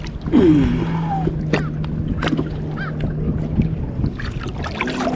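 A boat motor humming steadily at a low pitch, stopping about three and a half seconds in, with a short wordless voice sound and a few light knocks near the start.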